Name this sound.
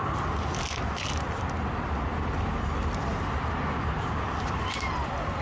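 street ambience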